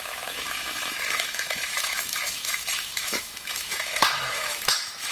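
Steady crackling hiss of outdoor background noise, then two sharp cracks about two-thirds of a second apart a little after four seconds in.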